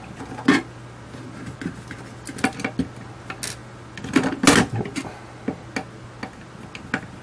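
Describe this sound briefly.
Small screwdriver undoing screws on a metal equipment case: scattered light clicks and taps of the driver and the small screws.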